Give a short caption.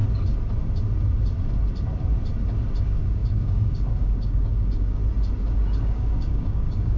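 A car driving at a steady pace, its engine and tyres making a steady low rumble.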